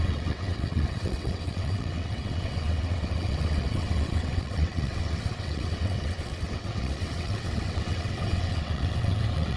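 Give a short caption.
Diesel locomotives at the head of a loaded coal train running past, a steady low engine drone that grows louder as they come close.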